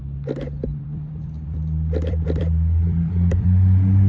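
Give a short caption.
Cars pulling away one after another, engines revving up and easing off, with a few short clicks.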